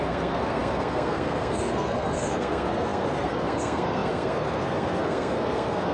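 Steady rushing noise, even in level with no swells or rhythm, used as the masking layer of a subliminal audio track.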